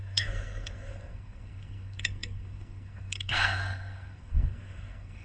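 Metal spoon clinking and scraping against a ceramic soup bowl a few times as soup is spooned up, with two short breathy slurps, the louder one just over halfway through.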